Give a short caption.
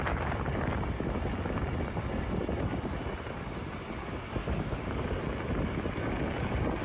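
Wind buffeting the microphone, a gusty low rumble that rises and falls throughout.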